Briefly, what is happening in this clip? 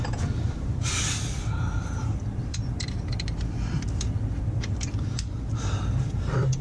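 Scattered light metallic clicks and clinks from hands and tools working the rebuilt starter's mounting bolts, over a steady low hum.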